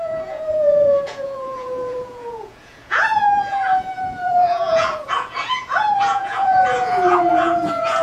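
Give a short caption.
Dogs howling.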